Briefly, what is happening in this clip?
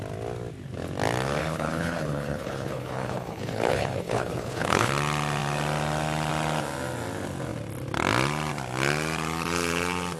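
Dirt bike engines revving hard in several long bursts, the pitch rising and falling, as the bikes struggle stuck in deep mud.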